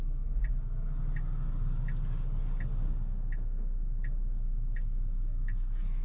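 A box truck passing close in front of a parked car, its low rumble swelling in the middle, over a regular ticking of about three ticks every two seconds.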